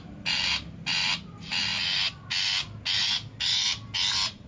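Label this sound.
shrike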